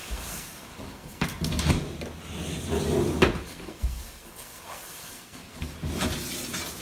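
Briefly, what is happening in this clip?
Bifold closet doors being opened, a string of knocks and clacks in two bursts.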